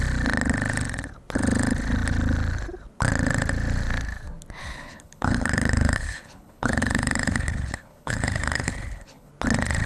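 A woman imitating a cat's purr with her voice: a run of about seven rolling purrs, each about a second long, starting suddenly and fading out, with a short pause for breath between them.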